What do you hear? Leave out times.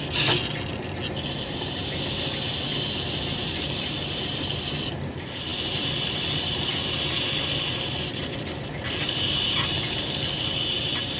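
Metal lathe turning a metal part for a chainsaw cylinder head.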